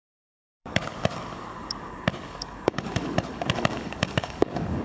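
Silence, then just under a second in a Boomwow BW2307A HD White 80-shot firework tube starts firing: sharp shots about three a second over a steady hiss.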